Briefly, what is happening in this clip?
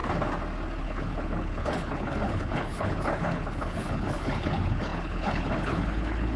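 Garbage truck at work.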